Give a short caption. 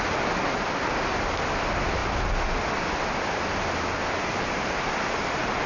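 Steady rush of strong wind over choppy, white-capped Lake Huron surf.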